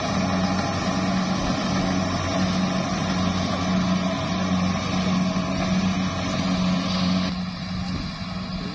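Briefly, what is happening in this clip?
Rice combine harvester's engine running steadily under load, with the cutting header and threshing machinery working as it cuts through rice.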